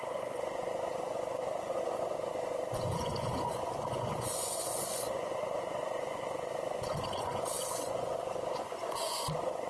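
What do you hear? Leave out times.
Scuba diver breathing through a regulator, heard underwater.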